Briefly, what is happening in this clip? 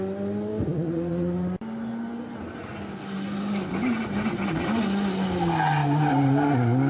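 Rally car engines revving hard.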